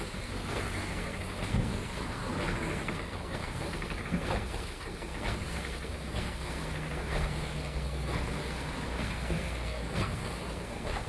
三星鄉大隱村, Yilan County - Waterwheel
Waterwheel, Hydro, Small village, Traffic Sound
Sony PCM D50+ Soundman OKM II
Sanxing Township, Yilan County, Taiwan